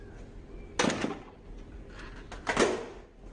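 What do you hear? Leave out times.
A few sharp knocks and clacks of hard objects being handled.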